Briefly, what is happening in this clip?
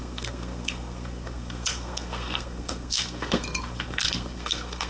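Close-up eating sounds of a seafood boil: crab leg shells cracking and snapping in the hands, with mouth clicks and smacks while eating crab meat.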